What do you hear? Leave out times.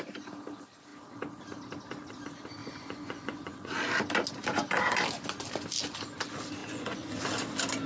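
Scattered sharp knocks and clicks over a faint steady hum.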